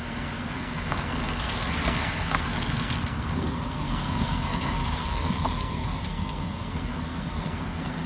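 Low, steady engine rumble from motor vehicles, with cars passing by.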